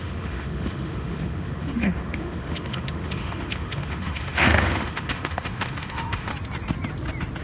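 Hoofbeats of a ridden horse moving over sand arena footing, the beats growing plainer in the second half as the horse passes near. A short loud rushing sound comes about four and a half seconds in.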